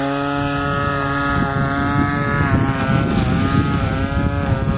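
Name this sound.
RC airplane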